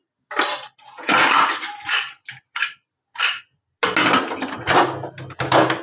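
Metal clatter at an aluminium pressure cooker: a steel spoon knocking and scraping against the pot, then the lid being set on and fitted closed, in a denser run of clanks near the end.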